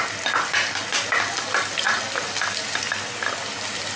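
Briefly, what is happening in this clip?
Chopped onion going into hot oil and spice seeds in a frying pan: a run of small crackles and taps.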